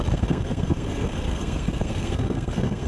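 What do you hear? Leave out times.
Steady engine and rotor noise of a UH-60 Black Hawk helicopter in flight, heard from aboard: a constant low rumble with faint steady high-pitched whine above it.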